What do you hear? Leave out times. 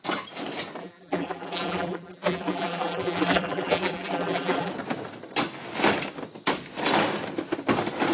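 Rocks being pulled and tossed out of a pickup truck's bed, clattering and scraping against the metal bed and against each other in bursts of knocks with short pauses.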